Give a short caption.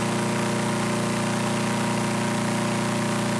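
Harbor Freight 212cc Predator single-cylinder four-stroke engine turning a direct-drive 36x10 paramotor propeller, running steadily at high revs on a static thrust test.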